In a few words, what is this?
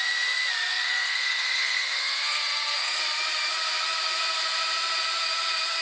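cordless drill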